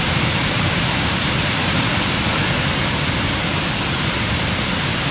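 Strong wind blowing steadily, heard as an even rushing noise with low rumbling flutter on the microphone.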